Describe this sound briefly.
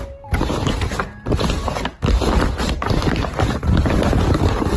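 Plastic bags and paper rustling and crinkling as hands handle them, with irregular crackles.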